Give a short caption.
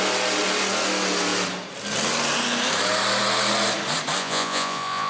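Monster truck's big-block engine revving hard in two long pulls, with a brief dip between them.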